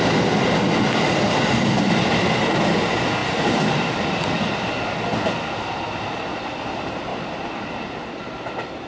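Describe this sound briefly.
JR Central 311 series electric train departing from the platform and drawing away, with its wheels clacking over rail joints. Its running noise fades steadily as it leaves.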